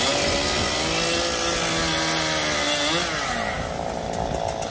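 Gasoline chainsaw running at high revs, cutting into the trunk of a storm-felled tree. Its pitch holds steady, then swings up and back down a little after three seconds in.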